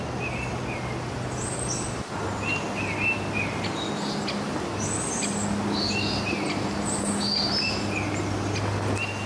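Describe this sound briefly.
Small songbirds chirping in woodland.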